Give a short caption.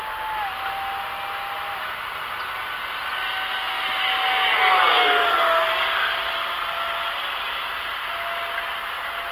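Arrows Hobby Viper electric ducted-fan model jet flying, its fan giving a steady whine that drifts a little in pitch with the throttle.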